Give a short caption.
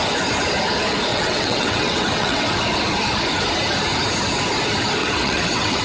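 Steel rolling mill machinery running: a steady, dense industrial din with faint high squealing tones that come and go.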